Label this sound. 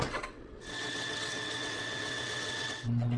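belt sander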